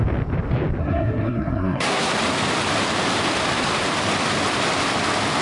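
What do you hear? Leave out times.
Wind buffeting the microphone.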